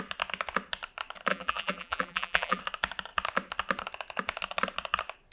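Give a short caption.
Typing on a stock Keychron V1 mechanical keyboard with pre-lubed Gateron Phantom Red linear switches, Keychron Cherry-profile PBT doubleshot keycaps and stock stabilizers: fast continuous keystrokes with a muted sound, broken by a few brief pauses.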